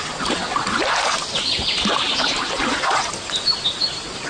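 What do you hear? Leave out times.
Birds calling in the forest.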